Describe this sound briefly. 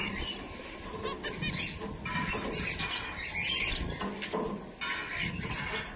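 A colony of caged Bengalese finches calling: many short, high chirps and squeaks overlapping at irregular intervals.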